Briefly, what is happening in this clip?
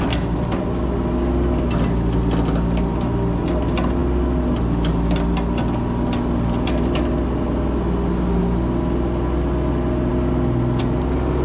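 Mini excavator engine running steadily.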